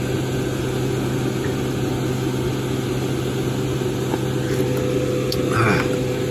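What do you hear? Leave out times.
A steady mechanical hum: a low drone with a higher steady tone over an even whirring noise, unchanging throughout.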